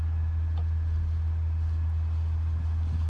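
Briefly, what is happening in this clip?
ASMR sounds from a close microphone with its gain turned all the way up, played through a loudspeaker.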